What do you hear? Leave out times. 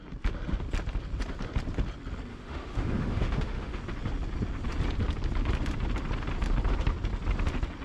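Mountain bike riding fast over a rough dirt trail: wind rumbles over the microphone while the tyres and frame rattle constantly over the rocky ground.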